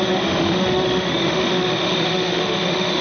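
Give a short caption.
Wabeco D6000 metal lathe running with a 250 mm faceplate spinning at 200 rpm: a steady mechanical hum with a high whine over it, and no cutting.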